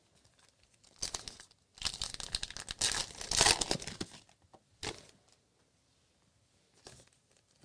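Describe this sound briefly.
Wrappers of Topps Allen & Ginter baseball card packs being torn open and crinkled in the hands, in three main stretches of rustling with short pauses between.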